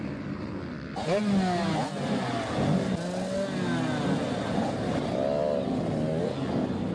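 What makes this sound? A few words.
motorcycle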